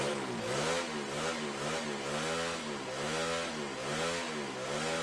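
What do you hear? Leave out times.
Warmed-up motorcycle engine, running on oil treated with EGB safety engine lube, revved in about eight quick throttle blips, its pitch rising and falling with each one.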